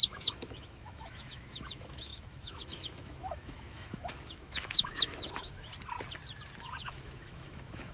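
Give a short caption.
Ducklings peeping.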